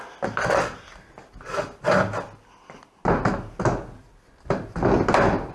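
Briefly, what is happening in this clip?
Wooden prop board being handled and set in place as a safety stop for a hydraulic snowmobile elevator.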